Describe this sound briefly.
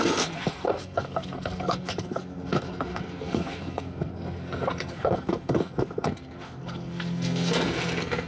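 Scattered metallic clicks and clinks of hand tools, including a ratchet wrench working the driveshaft's U-joint strap bolts.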